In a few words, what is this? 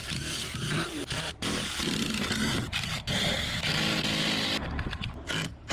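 impact driver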